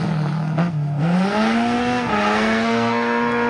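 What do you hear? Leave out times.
Rally car engines held at high revs across edited clips.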